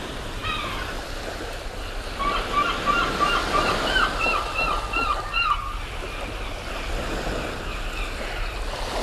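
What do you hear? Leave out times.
Small waves washing against a rocky lakeshore, with small birds chirping in short repeated runs now and then.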